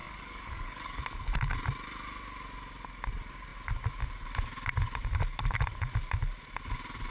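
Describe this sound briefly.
Dirt bike engine running steadily while riding a rough trail, with frequent low thumps and knocks as the bike and camera bounce over the ground.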